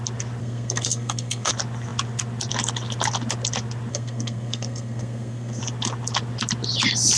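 Plastic Rubik's Cube clicking as its layers are twisted by bare feet: an irregular run of sharp clicks, with a short rustling scrape near the end. A steady low hum runs underneath.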